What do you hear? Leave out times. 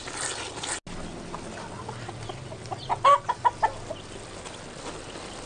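Milky palm-fruit dessert mixture crackling and bubbling in a metal wok as a ladle stirs it.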